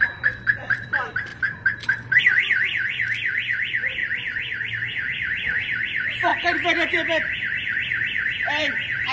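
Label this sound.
car alarm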